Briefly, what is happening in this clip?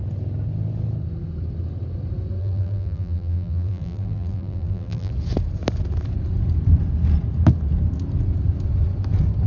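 Low engine and road rumble heard inside a car's cabin: steady while stopped.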